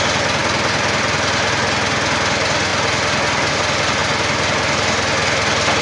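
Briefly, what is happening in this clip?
Mitsubishi 4D30 four-cylinder diesel engine running steadily. The owner finds its valve clearance too wide and hears it as a slight valve clatter.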